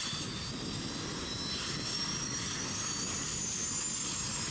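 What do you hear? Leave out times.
Pilatus PC-12's Pratt & Whitney Canada PT6A turboprop engine starting up.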